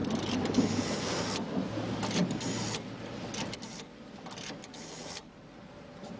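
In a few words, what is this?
vehicle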